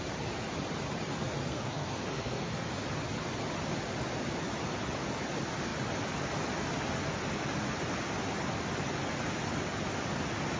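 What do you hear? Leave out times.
Water of a rocky forest stream rushing and cascading over rocks in a small waterfall, a steady rush of noise.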